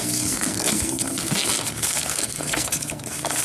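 Clear plastic shrink-wrap crinkling as it is pulled off a cardboard box by hand, a continuous crackle of small clicks.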